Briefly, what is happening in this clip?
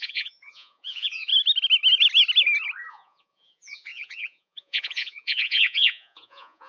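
Ovior (opior) white-eye singing.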